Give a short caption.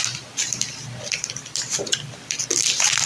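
Irregular crisp crackling and crunching with short clicks, close to the microphone: a chocolate snack being eaten, with its wrapper crinkling.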